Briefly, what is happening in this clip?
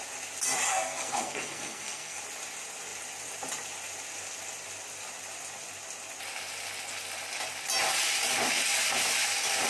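Chopped tomatoes sizzling in hot oil with onions and ginger-garlic paste in a metal kadai as a metal spatula stirs and scrapes the pan.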